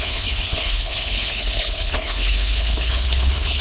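Halved small potatoes frying in hot oil in a pan with a steady sizzle, stirred with a wooden spatula that gives a few faint scrapes and clicks.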